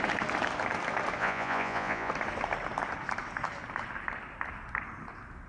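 Crowd applauding, a dense patter of clapping that thins out and fades steadily away.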